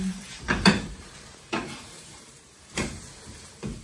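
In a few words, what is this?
spatula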